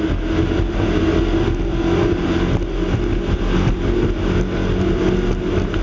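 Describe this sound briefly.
Offshore powerboat's race engines running hard at high speed in a steady, loud drone. Many short thumps and buffets break through it.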